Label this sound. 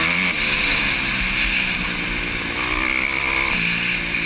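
dirt bike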